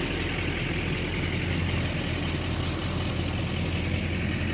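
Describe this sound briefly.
Tow truck's engine idling steadily.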